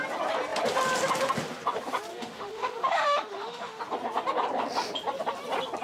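Caged chickens and roosters clucking and calling throughout, with one louder, short call a little over two and a half seconds in.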